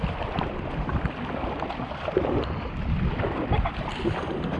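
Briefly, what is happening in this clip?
Double-bladed kayak paddle dipping and splashing in repeated strokes while the kayak's bow wake rushes along the hull at speed, with wind rumbling on the microphone.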